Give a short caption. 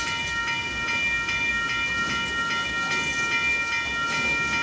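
Level-crossing alarm bells ringing steadily over the rumble and clatter of a freight train's container wagons rolling past.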